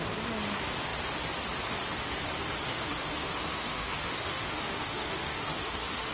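Steady rushing of a stream's flowing water, an even hiss that does not change.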